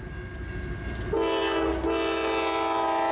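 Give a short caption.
Diesel freight locomotive's air horn sounding three blasts: a short one, a longer one.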